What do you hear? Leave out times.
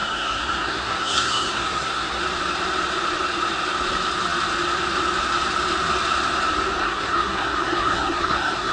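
JR Shikoku 1500 series diesel railcar idling at the platform, a steady even hum.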